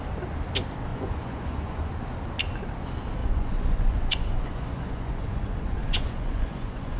Fjellet Sør, Bergen, Norway - Activating Public Space
30 August 2012, ~18:00